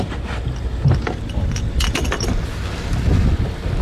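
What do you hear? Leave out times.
Wind rumbling on the microphone of a body-worn camera.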